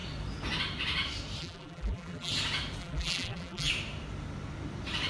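Red-vented bulbuls at the nest giving short, harsh calls, about eight in a row at uneven gaps.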